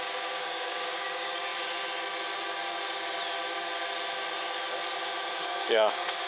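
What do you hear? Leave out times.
Steady multi-tone hum of a hovering quadcopter drone's motors and propellers, with a few faint, short high chirps over it.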